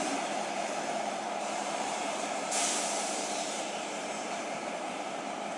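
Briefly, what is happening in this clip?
CN freight train rolling past, a steady rumble and rattle of wheels and cars on the rails.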